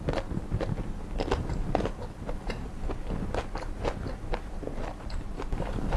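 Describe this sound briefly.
Close-miked mouth eating sounds: chewing with many sharp, irregular crunches and clicks.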